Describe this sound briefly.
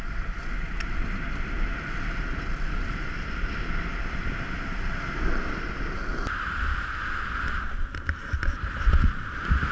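Snowboard sliding and scraping over packed snow under steady wind rush and low rumble on the microphone, with occasional knocks.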